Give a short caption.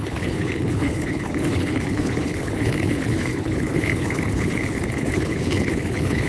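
Steady rumble of a wheeled suitcase being pulled over asphalt, its wheels running continuously without a break.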